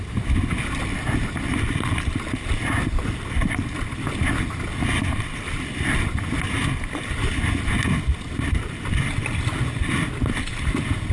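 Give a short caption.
Stand-up paddle strokes in calm sea water.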